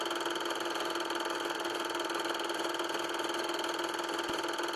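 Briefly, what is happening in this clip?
8mm film projector running steadily: a constant mechanical hum made of several steady tones over a whirring hiss, unchanging throughout.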